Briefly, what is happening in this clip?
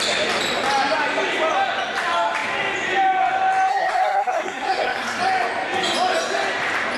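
Live basketball play on a hardwood gym floor: a basketball bouncing as it is dribbled, with short sharp knocks and squeaks from play, and players and spectators calling out, all carrying in a large hall.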